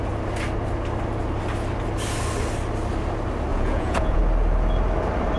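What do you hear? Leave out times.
Volvo B7TL double-decker bus's six-cylinder diesel running, heard inside the bus as a steady low drone.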